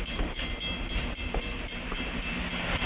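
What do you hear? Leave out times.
Passenger train rolling past at low speed, behind a 2-8-2 steam locomotive and an FA-7 diesel unit.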